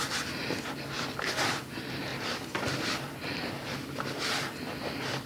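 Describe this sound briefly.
Hands kneading soft yeast dough and loose flour in a glass bowl: faint, irregular pressing and rubbing strokes.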